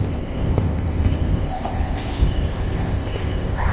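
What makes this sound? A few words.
insects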